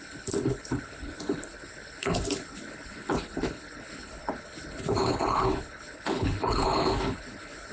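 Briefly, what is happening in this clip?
Mortar and pestle grinding sage.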